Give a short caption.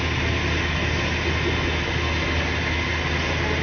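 Khanom jeen rice-noodle production machinery running steadily: an even, continuous low motor hum with a constant hiss over it.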